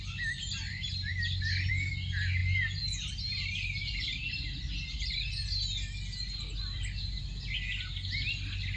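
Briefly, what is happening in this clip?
A chorus of small songbirds chirping and twittering continuously, many overlapping calls, over a steady low rumble.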